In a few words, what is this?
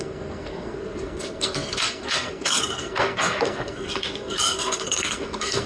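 tableware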